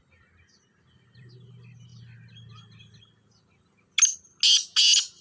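Male black francolin calling: a quick run of loud, harsh notes beginning about four seconds in. Before it there are only faint distant chirps and a weak low drone.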